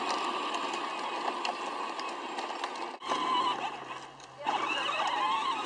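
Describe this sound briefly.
Peg Perego John Deere Ground Force battery-powered ride-on toy tractor driving along pavement: a steady whir from its electric drive motors and gearbox, with its tyres rolling on the asphalt.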